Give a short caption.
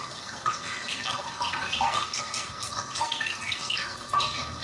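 Tabletop ceramic cascading fountain, faint: water trickling from one glazed pot down into the next, with a steady patter of small drips and splashes.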